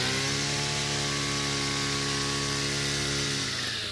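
Two-stroke brush cutter engine revved to full throttle and held there at a steady high pitch. About four seconds in, the revs drop off briefly as the throttle is let go.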